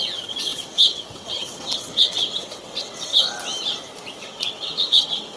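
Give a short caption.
Small songbirds at a seed feeder giving many short, faint chirps, with scattered light clicks and taps mixed in.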